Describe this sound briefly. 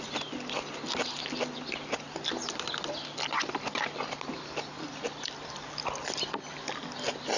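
Close-miked eating sounds: a person chewing and biting food, with irregular wet clicks and snaps.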